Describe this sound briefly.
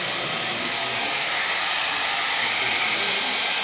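Hair dryer blowing steadily, drying wet watercolour paint on paper.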